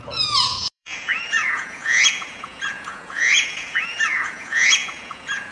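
A deer's high call, falling steeply in pitch, then after a short break a bird calling over and over, a bit more than once a second.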